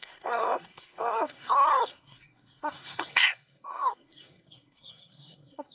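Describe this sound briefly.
Broody hen sitting on eggs, calling.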